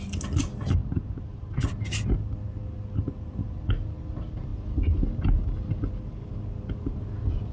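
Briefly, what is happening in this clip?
Hand work on an RV slide-out's rubber seal: scattered clicks, scrapes and crinkling as the old seal and its 3M tape are pulled and pried loose. A steady low hum runs underneath.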